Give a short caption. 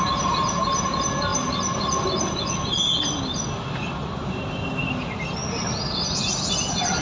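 Birds chirping faintly.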